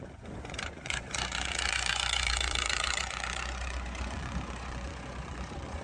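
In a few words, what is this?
tractor engine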